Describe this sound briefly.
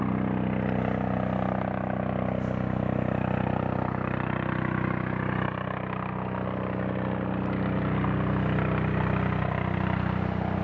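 Twin-turbine Eurocopter EC155 helicopter on its landing approach.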